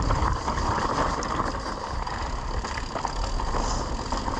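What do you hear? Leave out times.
Mountain bike descending a dry, rocky dirt trail: tyre noise on loose dirt and the bike rattling over the bumps, under a low rumble of wind on the camera microphone that swells and dips.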